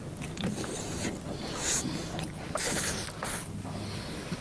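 A person eating: chewing, with several short breaths puffed out through the lips and nose about two to three and a half seconds in.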